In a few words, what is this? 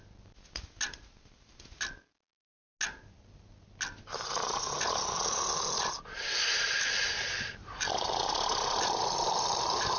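clock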